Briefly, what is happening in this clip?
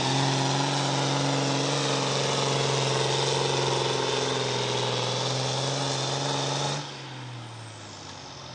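John Deere 4440's turbocharged six-cylinder diesel pulling hard against a weight-transfer sled.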